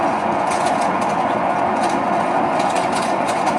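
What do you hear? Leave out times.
Electric potter's wheel running steadily at speed: a constant motor hum with a faint steady tone, and light scattered clicks.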